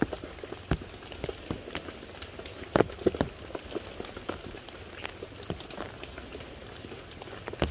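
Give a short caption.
Irregular patter of water drops dripping onto the leaf-thatched hut roof and surrounding foliage, with occasional sharper, louder drips.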